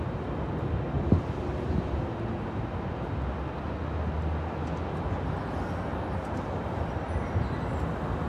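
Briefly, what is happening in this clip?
Street traffic.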